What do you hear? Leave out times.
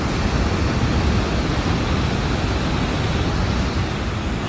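Steady roar of the Sunwapta River's whitewater plunging over Sunwapta Falls into the gorge.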